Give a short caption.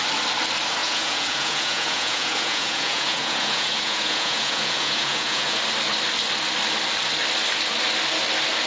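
Water and salmon fry gushing through a large hose into a truck's fish transport tank, over an engine running steadily.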